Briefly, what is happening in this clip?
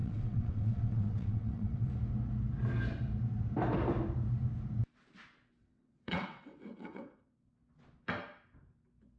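Steel plane iron being honed back and forth on a sharpening stone.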